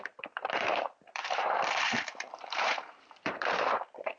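Whole coffee beans pouring from a bag into the bean hopper of a super-automatic espresso machine, a rough rattling patter that comes in several pours with small clicks of beans on the hopper.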